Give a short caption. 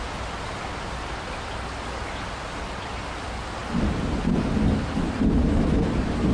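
Steady rain falling, an even hiss.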